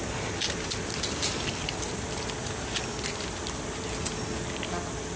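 Irregular sharp clicks and taps, a few close together in the first two seconds and a few more later, over a steady background hiss.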